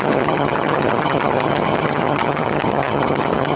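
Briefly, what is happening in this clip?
A passenger train running at a steady speed, heard from inside the carriage: a constant rumble and rush of running noise that never lets up.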